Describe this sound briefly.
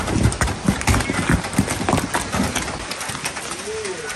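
Hooves of a laden pack animal walking on a muddy, stony path.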